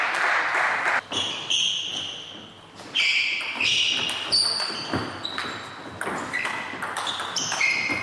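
A table tennis rally in a large hall: sharp clicks of the ball off bats and table, quick and irregular, with short high squeaks of shoes on the wooden floor. About a second of rustling noise comes at the start, before the rally.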